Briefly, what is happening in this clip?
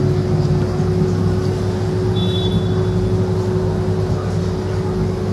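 Steady low hum and hiss of a marine aquarium's pumps and water circulation.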